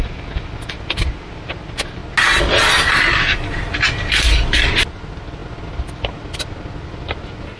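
Sheets of Depron foam being handled and pressed together on a wooden desk: light clicks and taps, then a stretch of scraping and rustling from about two to four and a half seconds in.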